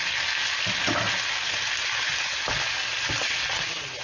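Drained spaghetti sizzling in a frying pan of hot olive oil with fried onion and mushrooms. A few short knocks and scrapes come as it is tipped in and stirred with a wooden spatula.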